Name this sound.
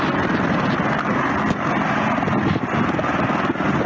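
helicopter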